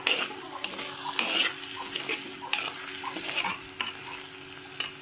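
A steel spoon stirring chopped shallots, drumstick and brinjal pieces sautéing in oil in a clay pot: a steady sizzle with irregular scrapes and clicks of the spoon against the pot.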